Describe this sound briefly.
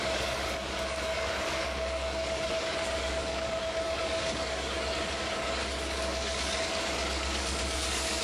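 Norfolk Southern diesel freight train rolling slowly past, its locomotives giving a steady deep rumble over the sound of the tank cars' wheels on the rails.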